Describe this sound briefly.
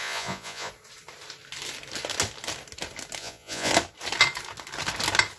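Thin clear plastic bag crinkling and crackling as a plastic model-kit parts frame inside it is handled.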